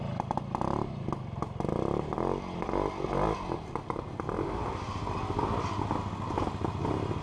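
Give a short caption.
Classic trials motorcycle engine being blipped and revved as the bike picks its way through a section, its revs rising and falling repeatedly.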